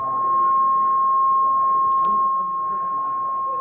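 Acoustic feedback from the hall's microphone and PA system: a loud, steady, high-pitched howl held at one pitch, with faint talk beneath it.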